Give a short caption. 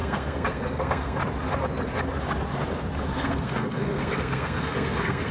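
Diesel passenger train running steadily at speed, heard from an open window: the continuous noise of the wheels on the track and the engine, with a faint high whine that comes and goes a few times.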